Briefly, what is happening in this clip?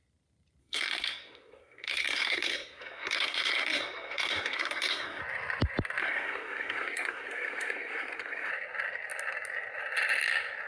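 Glass marbles rolling through a translucent plastic marble run's tubes, spirals and funnels: a continuous rolling rattle full of clicks and clacks as marbles drop and strike the plastic.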